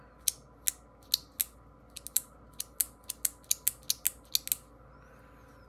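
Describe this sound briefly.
Small metal parts of a magnetic fidget toy being handled during assembly.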